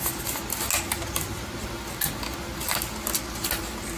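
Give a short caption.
Light clicks and ticks of a cut strip of 120 film being pushed and flexed into the slot of a Negative Supply 120 film carrier.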